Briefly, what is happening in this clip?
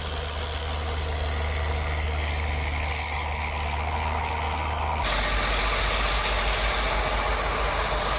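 Diesel locomotives of a Union Pacific rotary snowplow train running under load as they pass, a steady low engine drone under a loud rushing noise.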